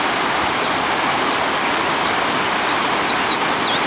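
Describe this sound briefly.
Steady rush of high river water pouring over a concrete weir.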